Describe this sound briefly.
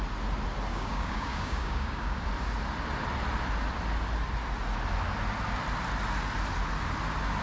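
Steady city road traffic.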